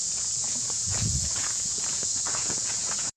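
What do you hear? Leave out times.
A steady, high-pitched drone of insects.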